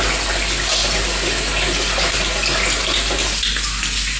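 Water running steadily from a kitchen tap as hands are washed under it, with a few small clicks and knocks.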